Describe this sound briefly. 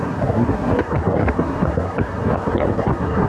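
Strong gusty wind buffeting the microphone: a dense, rumbling rush of wind noise broken by frequent short crackling gusts.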